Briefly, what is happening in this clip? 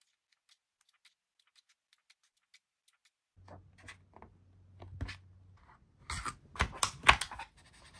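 Handling noise of a paper activity book and its packaging: scattered taps and crinkles.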